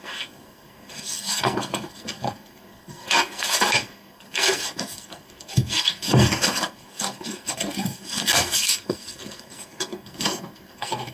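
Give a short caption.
Folded paper sheets being sliced through by a sharp kitchen knife.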